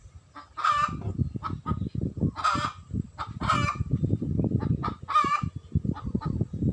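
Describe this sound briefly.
Chickens clucking.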